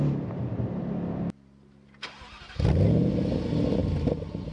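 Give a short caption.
Jaguar XFR's supercharged 5.0-litre V8 revving up and down repeatedly under throttle.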